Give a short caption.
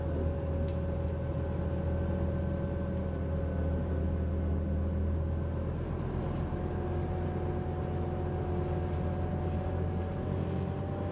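Scania double-decker bus engine and drivetrain heard from inside the passenger saloon while the bus is driven hard. It is a loud, steady low drone whose pitch drifts slowly up and down as the bus pulls.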